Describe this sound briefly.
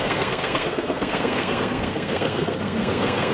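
Double-stack container train of well cars rolling past: a steady rumble of steel wheels on the rails with repeated clicking over rail joints.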